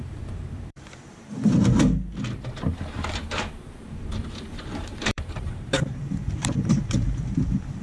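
Computer power-supply cables being handled and unplugged inside a metal PC case: rustling of the sleeved cables, plastic connector clicks and knocks against the case, with a burst of louder handling about one and a half seconds in.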